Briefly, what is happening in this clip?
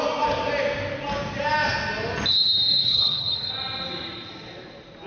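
Basketball game in an echoing gym: a ball bouncing on the hardwood floor while players call out.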